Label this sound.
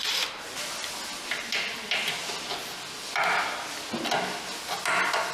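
cordless driver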